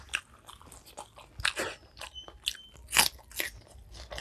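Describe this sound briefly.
A person eating close to the microphone: irregular biting, crunching and chewing of fried potato snacks such as aloo chop and soaked rice, with sharp crunches scattered through.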